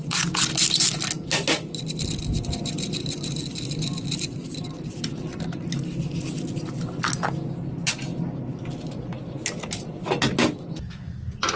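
Metal hand tools clicking and clanking against the steel parts of a small dirt bike's rear brake arm and swingarm during disassembly. The sharp clicks come in clusters, busiest near the start and again later on, over a steady low hum.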